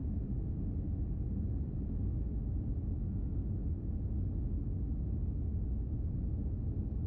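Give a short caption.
Steady, low rumble of jet engines and rushing air heard inside the cabin of an Airbus A320-family airliner during its descent.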